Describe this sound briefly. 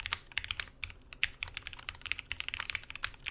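Fast typing on a Freebird TKL mechanical keyboard with Gateron Ink V2 linear switches in a hotswap PCB and flexible POM plate, with no force-break mod.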